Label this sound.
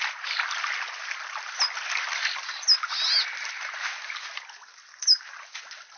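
bird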